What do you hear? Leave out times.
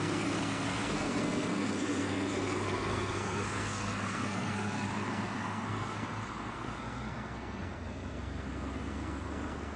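Fire engine leaving its station.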